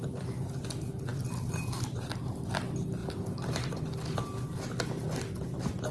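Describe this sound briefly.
Crunchy chewing of mouthfuls of puffed rice (muri) mixed with grated coconut: many small crisp cracks run on without a break. A faint steady hum lies underneath.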